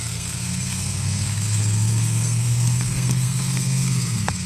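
Steady low hum of an idling engine, with a steady high-pitched hiss over it.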